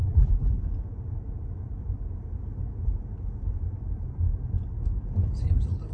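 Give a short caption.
Tyre and road rumble heard inside the cabin of a Tesla electric car cruising, low and steady with no engine note.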